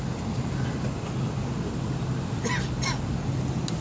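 Airliner cabin noise: a steady low hum, with a couple of brief faint voice sounds about two-thirds of the way through.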